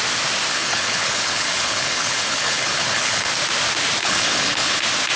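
A small hammer tapping a nail into hemlock bark: about eight short, sharp taps in quick succession from about halfway through, over a steady hiss.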